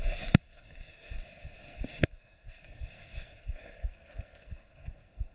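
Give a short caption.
Mountain bike riding on a leaf-covered dirt trail, heard through an action camera mounted on the bike.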